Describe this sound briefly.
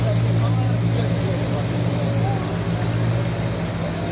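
Diesel engine of a wheel loader running steadily, a low hum, with floodwater running through the street and voices in the background.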